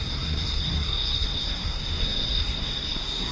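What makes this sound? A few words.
crickets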